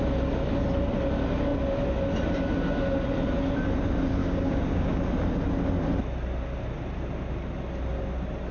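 Heavy diesel earthmoving machinery running steadily: a low engine rumble with a steady hum on top. The hum stops about six seconds in, leaving the rumble.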